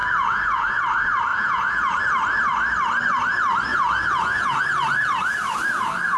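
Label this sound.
siren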